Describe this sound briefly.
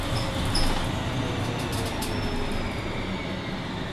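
A 2020 Mercedes-Benz Citaro II city bus on the move, heard from inside.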